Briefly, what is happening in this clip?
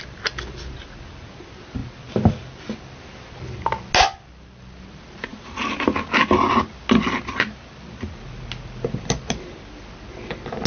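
Small metal parts of an Ingersoll Rand air impact wrench's air motor clicking and tapping as they are handled and fitted together by hand: rotor, vanes and bearing end plate.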